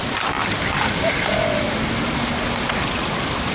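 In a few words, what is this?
insects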